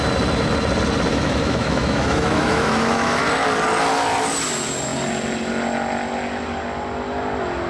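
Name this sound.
race car engine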